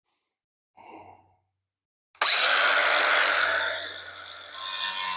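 Bauer angle grinder with a 180-grit flap disc starting up about two and a half seconds in and sanding down a billet grille, easing off for a moment before bearing down again. A faint breath comes about a second in.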